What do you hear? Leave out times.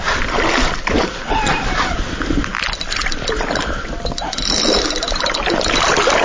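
River water splashing and sloshing in irregular surges while a hooked king salmon is being fought.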